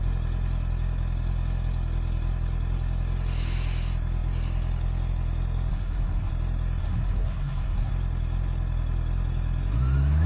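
Honda CBR650R inline-four engine idling steadily in gear at a standstill, its E-Clutch motors holding the clutch disengaged without the rider using the lever. Near the end the revs rise as the bike pulls away.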